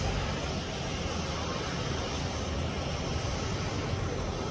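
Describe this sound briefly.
Jet airliner's engines running with a steady, loud noise as the aircraft rolls along the runway.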